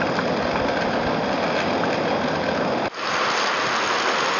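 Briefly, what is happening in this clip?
Small battery-powered electric motor running steadily, turning a Meccano Ferris wheel through a belt and pulley drive.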